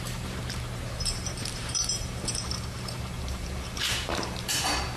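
A Scottish terrier moving about and rummaging close by, making a few short, scattered rustles and clinks, the loudest about three and a half seconds in. A steady low hum runs underneath.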